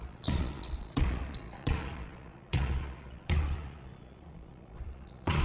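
A volleyball bounced on a hardwood gym floor five times, about one bounce every three-quarters of a second, each echoing in the hall, then a harder hit about five and a half seconds in, a serve.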